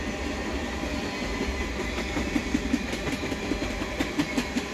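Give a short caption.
Freight cars of a Canadian National mixed freight, mostly tank cars and covered hoppers, rolling past: a steady rumble of steel wheels on rail, with clickety-clack as the wheels cross rail joints.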